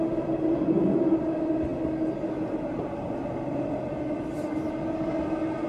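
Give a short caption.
Running sound recorded aboard motor car MoHa E231-901 of the E231-900 series electric train, fitted with a Hitachi IGBT-VVVF inverter, while running between stations.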